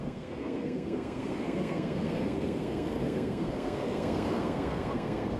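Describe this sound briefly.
Ocean surf breaking and washing up a sandy beach, with wind buffeting the microphone.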